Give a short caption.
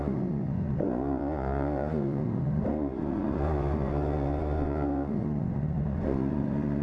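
A 2018 Honda CRF250R, a single-cylinder four-stroke motocross bike, being ridden hard on a dirt track. The engine revs up and falls back again and again as the throttle is opened and shut through the jumps and corners.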